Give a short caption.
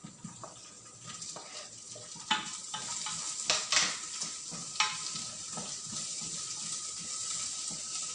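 Chopped onion and garlic sizzling in oil in a small pot.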